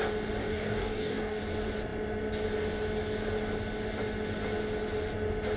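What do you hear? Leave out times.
Compressed-air paint spray gun hissing as clear lacquer goes onto a panel.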